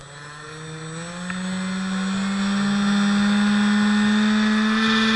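Small brushless outrunner motor spinning up under its ESC: a whine that rises in pitch and grows louder over the first two to three seconds, then holds steady. The motor is still out of balance and vibrating.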